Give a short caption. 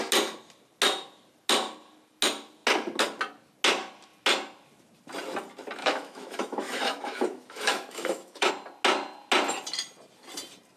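Hand hammer striking the steel parts of an old three-bottom plow, knocking loose rusted parts, in runs of sharp ringing blows.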